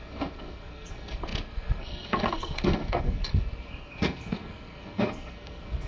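Irregular clicks and knocks of small plastic and metal parts being handled as a motor is fitted into a radio-controlled truck's chassis, bunched a little before the middle, over a low rumble.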